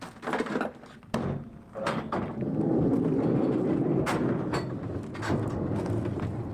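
A cooler lid thumps shut about one and a half seconds in, after a few light knocks. Then a pickup's loaded bed slide rolls in on its rails for about five seconds with a steady rolling noise, ending in a clunk as it stops.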